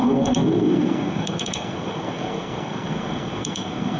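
Computer mouse button clicking in quick groups: a double click about half a second in, a burst of three or four clicks at about a second and a half, and another double click near the end, as files are double-clicked to run them. A faint low sound is heard in the first second.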